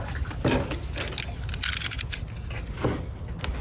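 Utility knife cutting the packing tape on a cardboard box: a sharp knock about half a second in, then scattered short clicks and scrapes of the blade on tape and cardboard.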